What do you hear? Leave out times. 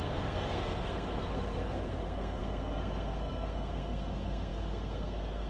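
An EMD GT42 diesel-electric locomotive's diesel engine running steadily close by: a deep, evenly pulsing rumble.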